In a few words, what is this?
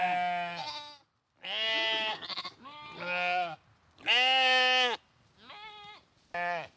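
child voice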